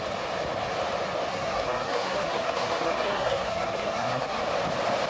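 Steady rushing noise of a muddy flash flood surging down a valley, carrying debris.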